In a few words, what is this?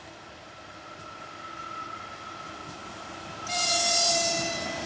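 freight train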